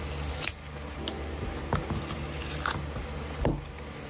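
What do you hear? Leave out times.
A SIM card starter pack being opened and handled: paper box and plastic card holder giving about five sharp clicks and taps.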